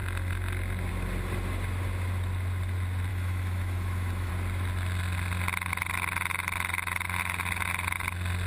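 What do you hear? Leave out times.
Engine of a small propeller-driven aerobatic plane droning steadily, with rushing air, heard from inside the cockpit.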